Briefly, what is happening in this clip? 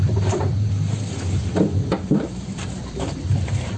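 Chopped grass fodder being handled and cattle feeding at a concrete trough.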